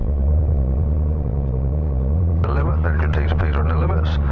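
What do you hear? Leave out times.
Piper PA-28 light aircraft's engine running at taxi power, a steady low drone heard from inside the cockpit.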